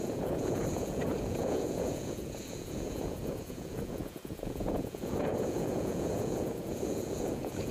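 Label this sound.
snow travel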